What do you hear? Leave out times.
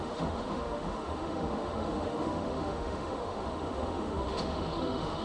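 Tram running slowly along street track, heard from inside at the front: a steady rumble of wheels on rail with a few sharp clicks over rail joints and points.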